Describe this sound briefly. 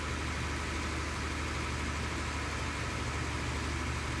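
Diesel-powered passenger train idling at the platform with a steady, loud low hum.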